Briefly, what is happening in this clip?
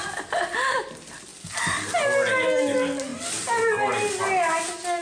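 A woman laughing and exclaiming in excitement.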